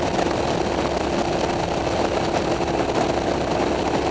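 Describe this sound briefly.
KTM 990 SMT's V-twin engine with a Leovince exhaust running at a steady cruise, with wind rush over the bike.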